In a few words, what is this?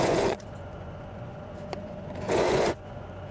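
sewing machine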